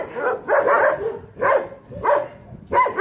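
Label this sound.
dogs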